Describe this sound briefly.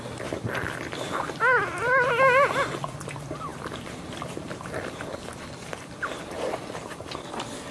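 A dog in labour panting.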